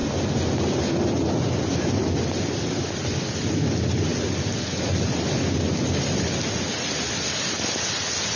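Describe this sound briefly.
Thunder rumbling over the steady hiss of heavy rain from an approaching thunderstorm.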